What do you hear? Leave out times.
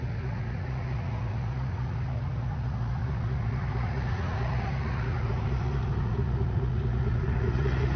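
Exhaust of a 2008 Chevy Tahoe's 5.3-liter V8, running through a Flowmaster FlowFX muffler with the resonator deleted and factory catalytic converters kept.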